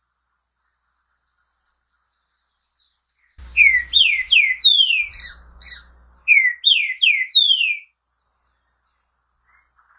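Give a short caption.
Green-winged saltator (trinca-ferro) singing.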